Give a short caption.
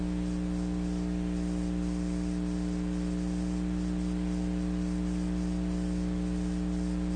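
Steady electrical buzzing hum with a faint hiss, a soundtrack that carries only noise.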